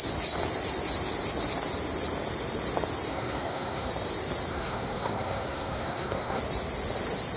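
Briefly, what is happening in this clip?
A steady chorus of insects trilling high-pitched in the trees.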